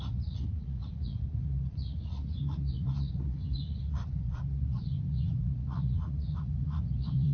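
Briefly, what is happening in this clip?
Felt-tip marker drawing quick short strokes on sketchbook paper, a run of small separate scratches and taps, over a low steady hum.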